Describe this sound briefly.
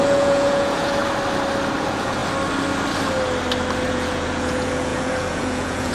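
Excavator engine and hydraulics running steadily with a held whine as the bucket digs rocks and mud out from under water.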